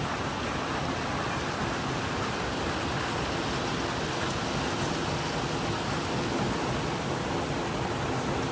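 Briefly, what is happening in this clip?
Rock-crushing plant running: a steady, even roar of crushers and conveyor belts carrying broken stone.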